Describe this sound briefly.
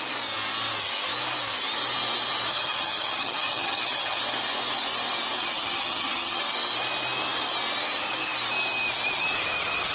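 Angle grinder running against the steel counterweight boxes, a steady grinding whine that wavers as it bears on the metal, with short breaks.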